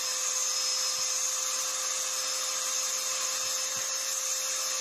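Opolar electric air duster running at a steady speed, a constant motor whine over a rush of air, blowing dust out of a phone's earphone jack.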